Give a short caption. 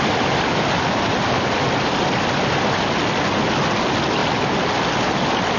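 Ocean surf: a steady wash of breaking waves and foam.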